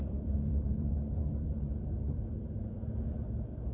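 Steady low rumble of a car's engine and tyres on the road, heard inside the cabin while driving, with a faint steady hum through most of it.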